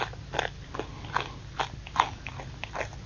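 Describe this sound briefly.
Wallaby chewing and crunching corn taken from a hand.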